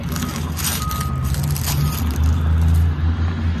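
A steady low engine drone from a machine or vehicle running somewhere on the lot, with light crunching of footsteps on gravel.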